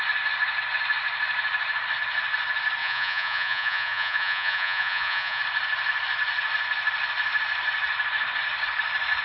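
N scale model train rolling in reverse over the track: a steady whirr of metal wheels on rails and the locomotive's motor, with a thin steady high whine. A soft low knock comes near the end.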